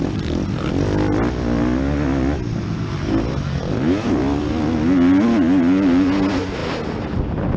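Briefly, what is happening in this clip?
Motocross bike engine revving hard and falling back again and again as the rider works the throttle and gears over the dirt track.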